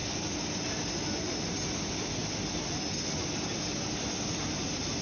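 Steady running noise of a Suntech roll-to-roll fabric relaxing machine together with the hall's large wall exhaust fans: an even mechanical drone with a faint constant hum and hiss.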